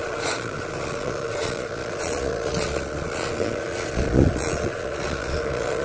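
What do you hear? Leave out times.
Delivery truck's engine running with a steady hum as it moves slowly across a field.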